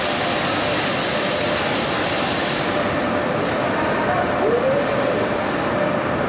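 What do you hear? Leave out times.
Renfe trains running in the station as one pulls out: a steady noise of train and station.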